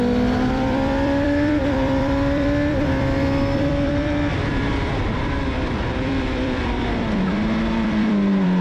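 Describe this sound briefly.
Honda CBR1000RR Fireblade's inline-four engine heard on board at track pace, the revs climbing and falling repeatedly through gear changes and braking, with a steady rush of wind over it.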